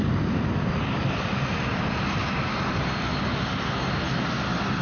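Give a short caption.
De Havilland Canada Dash 8 Q400's twin Pratt & Whitney Canada PW150A turboprops with six-blade propellers running at low power while the aircraft taxis, a steady loud propeller drone with a low hum underneath.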